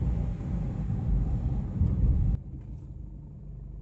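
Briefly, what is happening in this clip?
Jeep Liberty 2.8 CRD's four-cylinder turbodiesel engine pulling hard under full acceleration, heard from inside the cab. Its pitch climbs in repeated pulls through the gears.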